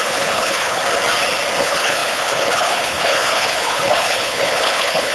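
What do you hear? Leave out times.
Steady hubbub of a large festival crowd, an even wash of noise with no clear voices or beat.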